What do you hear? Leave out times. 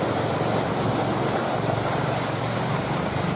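Steady rushing of sea surf and wind on the shore.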